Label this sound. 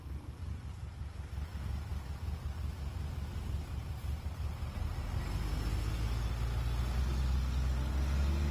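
dump truck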